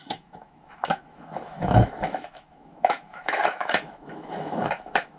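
Clicks and light knocks of an airsoft M4's barrel and hop-up unit being handled and fitted into the upper receiver, with a dull thump a little over one and a half seconds in.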